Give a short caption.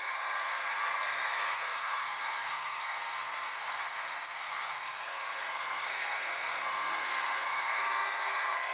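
Sieg SX2P mini mill spindle running at 1000 RPM with a steady motor whine while a quarter-inch reamer cuts through brass bushes.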